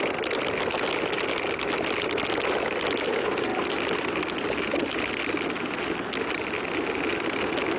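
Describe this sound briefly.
Steady rush of wind and tyre noise from a mountain bike coasting fast downhill on asphalt.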